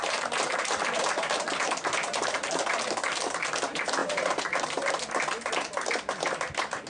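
A group clapping hands in applause, many claps overlapping, with some voices shouting underneath. The clapping thins out near the end.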